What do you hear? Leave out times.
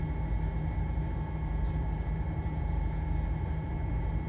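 Fukuoka municipal ferry's engine running steadily underway, a constant drone with several steady hums, over the rush of water from the boat's wake.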